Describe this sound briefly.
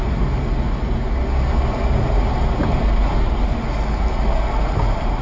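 Inside a slowly moving car: a steady low rumble of engine and tyres on the wet road, picked up by the dashcam.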